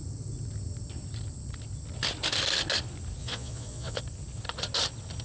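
Handling clicks and scrapes of a carbine buffer and spring being swapped in the buffer tube of a CMMG Banshee 10mm: a short burst of scraping about two seconds in, then a few sharp ticks. A faint steady insect hum runs underneath.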